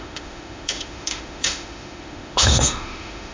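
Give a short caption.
Rivet-dimpling tool pressing dimples into thin aluminium sheet.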